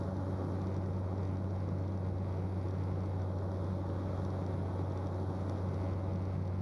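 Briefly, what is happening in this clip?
Cessna 208 Caravan's PT6A turboprop engine and propeller in flight, heard from inside the cockpit as a loud, steady low drone.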